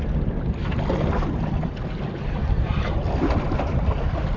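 Wind buffeting the microphone with a steady low rumble, over waves washing against the rocks of a jetty.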